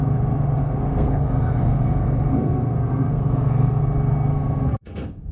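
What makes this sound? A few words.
ship machinery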